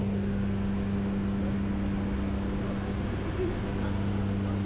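Jump plane's engine and propeller droning in flight, heard inside the cabin: a loud, steady hum whose pitch holds constant.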